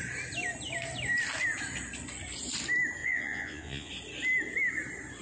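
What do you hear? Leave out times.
Birds calling outdoors.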